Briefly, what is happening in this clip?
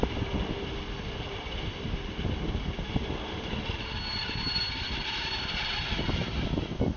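NS Plan V electric multiple unit rolling in with a steady low rumble and wheel knocks.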